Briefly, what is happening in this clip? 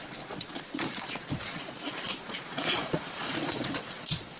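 Scattered light clicks and rustles from hands handling a small plastic toy.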